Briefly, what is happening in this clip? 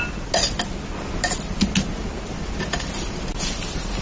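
Spatula folding mashed banana into thick batter in a glass mixing bowl: soft wet stirring and scraping.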